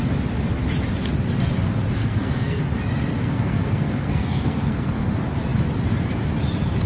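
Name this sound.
wind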